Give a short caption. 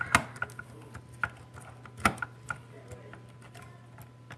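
Irregular clicks and taps of a hand screwdriver working screws into the plastic housing of an incubator, over a low steady hum.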